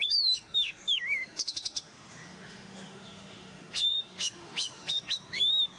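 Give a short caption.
Oriental magpie-robin (kacer) singing hard: a long, loud run of varied whistled phrases with notes sliding up and down, broken by fast rattling trills and clicks, with a few brief lulls.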